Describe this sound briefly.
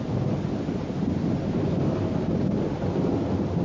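Thunderstorm: a continuous low rumbling of thunder mixed with rain.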